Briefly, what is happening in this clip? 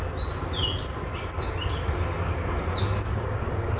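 Small caged songbird singing long, fast twittering phrases of rapid high chirps, with short pauses between phrases. A steady low rumble runs underneath.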